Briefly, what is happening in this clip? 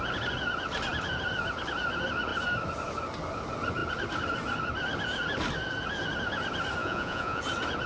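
Kintetsu express train running, with a continuous high-pitched squeal that wavers slightly in pitch over the rumble of the wheels on the track, typical of wheel flanges grinding on a curve.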